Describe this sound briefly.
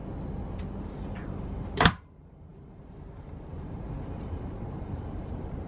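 Steady low hum inside a Shinkansen bullet-train car.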